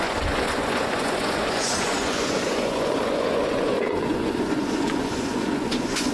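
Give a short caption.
Ramen broth boiling hard in a wide shallow pan, with a few sharp clacks of chopsticks and utensils against the pan.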